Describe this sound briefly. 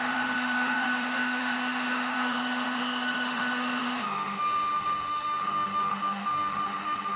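Electric heat gun running: its fan motor spins up with a rising whine.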